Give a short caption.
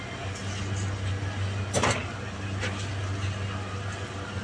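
Tea with cardamom boiling in a pan on a gas stove, over a steady low hum.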